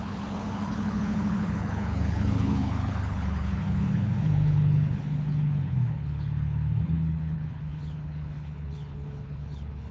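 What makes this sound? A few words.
traffic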